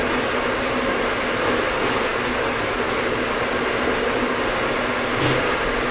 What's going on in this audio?
Coffee Grinding/Kitchen Ambience
mug, grinding, bathroom, epic, tap, bath, ambient, filling, pour, sink, room, other, ambience, water, pouring, grind, beans, running, tub, high-quality, kitchen, fill, faucet